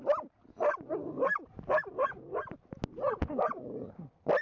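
A dog barking over and over at a quick pace, about two barks a second, with two sharp clicks about three seconds in.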